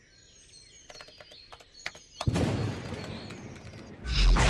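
A few faint chirps and clicks, then a sudden loud rushing crash about two and a half seconds in that slowly fades, and a louder deep boom near the end.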